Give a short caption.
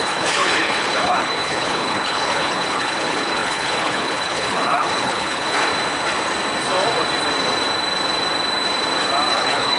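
Steady mechanical running noise with a constant high-pitched whine, with faint voices in the background.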